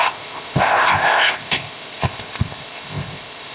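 Handling sounds of a small plastic batter measuring cup and a bowl of waffle batter: a few short clicks and knocks with a brief rustle about half a second in.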